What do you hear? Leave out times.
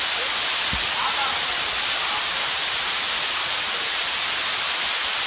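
Waterfall and rocky cascade rushing steadily, an even hiss that does not change, with faint distant voices.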